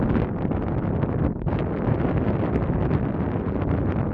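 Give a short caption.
Wind buffeting an outdoor microphone: a steady, loud, rough rush of noise, strongest in the low rumble.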